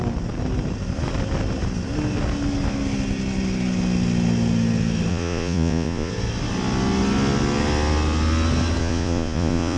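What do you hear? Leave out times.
Paton 500 GP racing motorcycle engine at race speed, heard from onboard under heavy wind rush, its revs climbing and dropping back again and again with gear changes.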